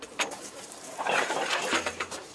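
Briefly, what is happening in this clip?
Irregular metallic clanks, knocks and rattles as a crew works an M777 155 mm towed howitzer's breech and handwheels.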